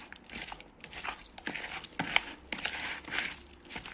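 A bare hand squishing and turning raw, oiled and seasoned fish chunks in a plastic bowl: soft, irregular wet squelches and rustles with small clicks.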